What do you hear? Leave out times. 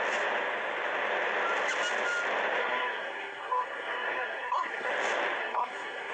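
Radio New Zealand International received on shortwave (13840 kHz AM) on a Sangean ATS-909X: a steady hiss of atmospheric noise with a few static crashes.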